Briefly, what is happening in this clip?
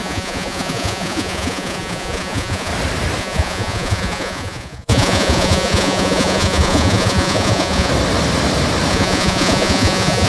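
Atlantic surf breaking over rocks and washing up the shore, a steady rushing with a few louder crashes.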